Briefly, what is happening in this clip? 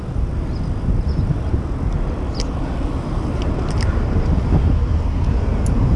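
Wind rushing over the microphone of a camera on a moving bicycle, with city traffic going by.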